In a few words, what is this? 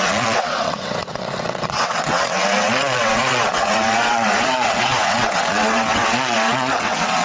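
chainsaw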